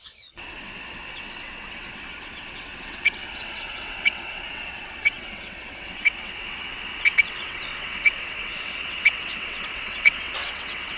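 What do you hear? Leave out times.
VHF radio-telemetry receiver hissing with static.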